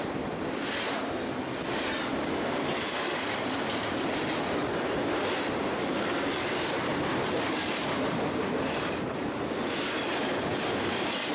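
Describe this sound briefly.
Double-stack intermodal freight train's well cars passing close by: a steady loud rumble of steel wheels on the rails, with a repeated clickety-clack as the wheel sets go by.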